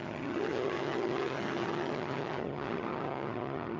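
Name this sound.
car engine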